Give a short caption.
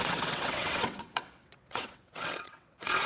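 Cordless drill boring out a hole in a Jeep Wrangler's steel frame rail: a steady grinding of the bit cutting metal.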